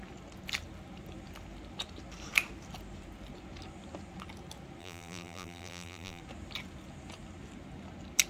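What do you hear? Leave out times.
A person chewing and eating tteokbokki rice cakes with chopsticks: soft mouth and chewing sounds with irregular sharp little clicks scattered through, over a steady low hum.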